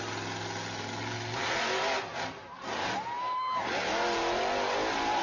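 Monster truck engine idling steadily, then revving hard about one and a half seconds in, with spectators shouting and cheering near the end.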